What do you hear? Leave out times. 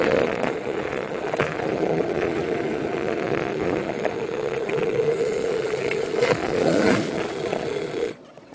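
Mercury Black Max 175 hp V6 two-stroke outboard running at low boat speed, a steady engine sound mixed with water noise.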